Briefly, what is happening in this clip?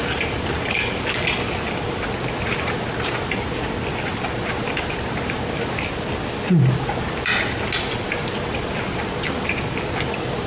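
Close-miked chewing of a soft almond-flour taco of grouper fish: quiet, with scattered wet mouth clicks and smacks.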